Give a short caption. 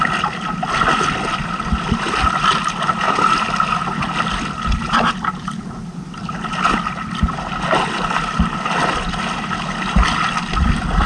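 Water lapping and sloshing against the hull of a small boat at sea, with small knocks of the hull and gear and wind on the microphone, over a steady faint hum.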